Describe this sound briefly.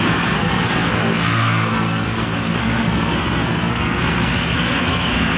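Steady engine and road noise heard inside a moving car driving through busy city traffic.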